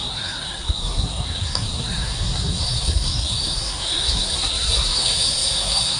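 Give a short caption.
ScharkSpark Wasp SS40 toy quadcopter's small motors whining high and thin, the pitch wavering as the drone is steered, with wind rumbling on the microphone.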